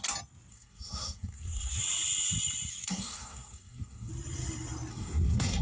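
Tire changing machine working a tire off a wheel that holds a tire-pressure sensor. There is a hiss of air about one and a half seconds in, sharp clicks, and a loud clunk near the end.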